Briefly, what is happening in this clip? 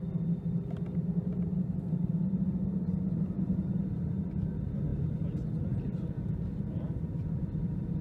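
Airbus A320 jet engines heard inside the cabin over the wing: a steady low hum at idle.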